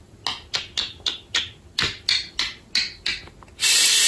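Budgerigar making a rapid run of sharp beak clicks, about four a second, then a short harsh hissing sound near the end.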